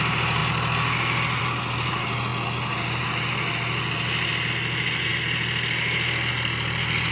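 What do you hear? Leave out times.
John Deere 5050D four-wheel-drive tractor's three-cylinder diesel engine running steadily under load while pulling a laser land leveller.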